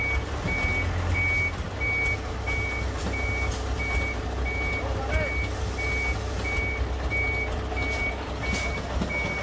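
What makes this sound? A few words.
reversing alarm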